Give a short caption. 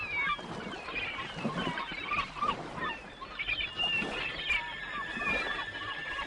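Birds calling over and over in many short calls.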